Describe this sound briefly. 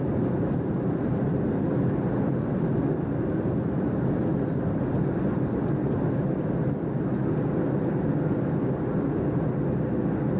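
Steady cabin noise of a Boeing 737-300 in flight, heard from inside the passenger cabin: the drone of its CFM56-3 turbofan engines and the rush of air, with a faint steady hum.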